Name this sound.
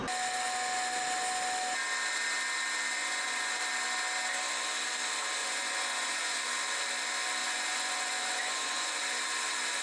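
metal lathe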